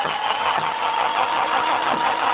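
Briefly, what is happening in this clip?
DeWalt 12-volt max cordless screwdriver driving a screw into wood in four runs: three short bursts of motor whine full of rapid clicking.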